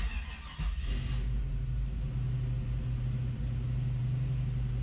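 Turbocharged 5.3-litre LS V8 cranking briefly and catching. It flares up about a second in, then settles into a steady idle.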